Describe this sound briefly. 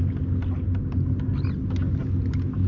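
Steady low rumble with a faint even hum, and light clicks and taps scattered over it.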